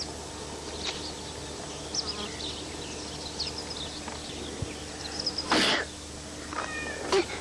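Outdoor ambience of birds chirping with many short high calls, over a steady low camcorder hum. About five and seven seconds in come loud short rushes of noise on the microphone.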